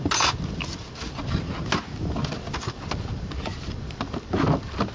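Beehive covers being put on: a plywood inner cover and a lid scrape against the wooden hive box, with one sharp knock about two seconds in and a second scrape and a lighter knock near the end.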